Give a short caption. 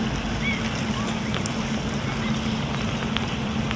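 Steady low motor hum, even throughout.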